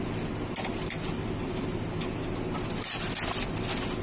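Short sharp knocks and clicks of metal and plastic parts being loosened and handled, a few single ones early and a quick cluster about three seconds in, over a steady low hum.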